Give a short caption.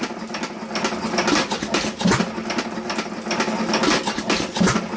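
Associated 1.75 hp air-cooled hit-and-miss engine running.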